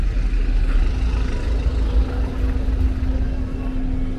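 Street traffic on a rain-wet road: car engines running and idling close by over a low, steady rumble. A steady engine hum sets in about half a second in.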